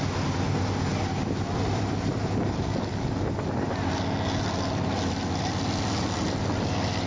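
Motorboat engine running steadily under way, with the wake churning behind the boat and wind buffeting the microphone.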